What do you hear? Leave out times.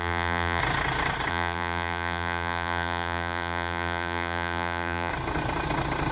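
Mercedes-Benz OM457hLA 12-litre inline-six turbo diesel in a Citaro bus starting.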